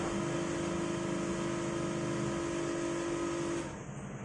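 A motor running steadily, a constant hum with a fixed tone over a low, wavering rumble; the tone cuts off suddenly about three and a half seconds in while the rumble goes on.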